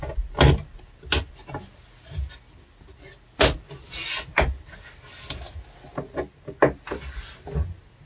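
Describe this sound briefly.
Steel bar clamps being handled and set on a glued-up plywood panel: irregular clicks and knocks of the clamp parts against the wood.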